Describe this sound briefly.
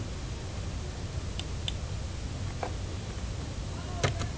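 Computer keyboard keys and mouse clicks tapping out a number, about seven short clicks, several in quick pairs, over a steady low background hum.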